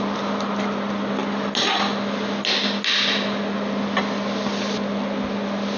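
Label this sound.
spoon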